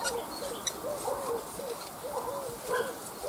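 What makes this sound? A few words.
animal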